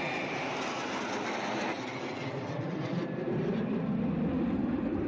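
Jet engine noise from a formation of military jets flying past, a steady rumble that grows louder about three and a half seconds in.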